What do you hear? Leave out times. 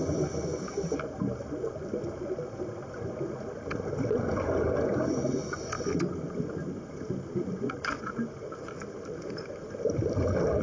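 Scuba regulator breathing heard underwater.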